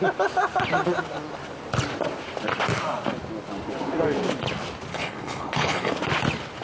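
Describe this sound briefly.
A nohejbal ball being kicked and bouncing during a rally.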